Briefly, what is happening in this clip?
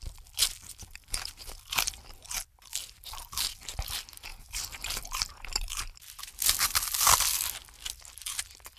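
Crunching and chewing as a chicken parmesan sandwich on toasted bread and french fries are bitten into and eaten.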